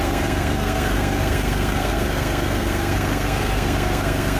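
A fishing boat's on-board engine running steadily: a constant, unchanging drone.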